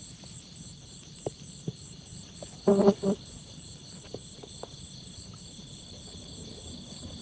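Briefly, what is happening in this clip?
Crickets and other night insects trilling steadily in several high pitches.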